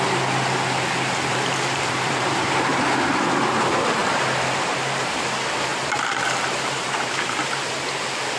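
Shallow creek water running steadily over a riffle. About five and a half seconds in there is a brief, sharp clatter, followed by a few lighter clicks.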